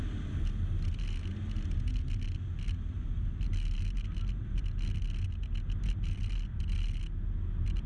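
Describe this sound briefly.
In-cabin sound of a 2014 Subaru BRZ's 2.0-litre flat-four being driven hard around a track: a loud, steady low engine and road drone.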